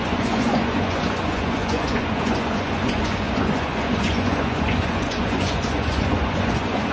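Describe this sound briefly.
Steady light rain falling on leafy foliage, an even hiss with many small, scattered drop ticks.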